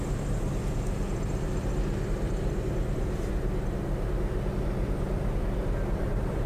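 Steady low engine rumble with an even hum that holds its pitch and loudness throughout.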